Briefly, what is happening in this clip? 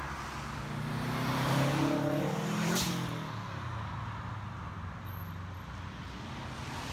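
Cars accelerating past one after another, their engines revving up through the gears. Each climbs in pitch and drops back at the shift, giving a series of loud passes.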